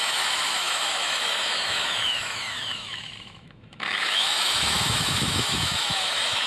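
INGCO ID6808 680-watt corded hammer drill running free with no load: a steady high motor whine. It winds down about two and a half seconds in, goes briefly quiet, then starts up sharply again a second later and runs on.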